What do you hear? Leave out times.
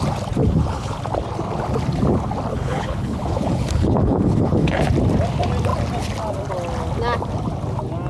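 Several people talking indistinctly in the background, with wind rumbling on the microphone and water sloshing in the shallows.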